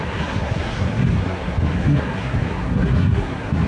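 Outdoor rumble of distant road traffic, with wind buffeting the microphone in irregular low gusts.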